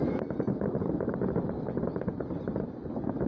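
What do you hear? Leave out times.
Fireworks display heard from a distance.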